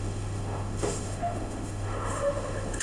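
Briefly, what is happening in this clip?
Metal spoon scraping and clinking against a stainless steel kadai while cooked okra is spooned into a small steel serving bowl.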